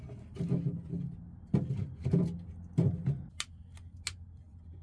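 Logs knocking and rustling as they are set in the firebox of a tent wood stove, then three sharp clicks of a long utility lighter being sparked to light the fire, about three and a half seconds in.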